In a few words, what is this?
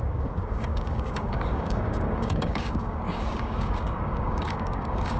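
car door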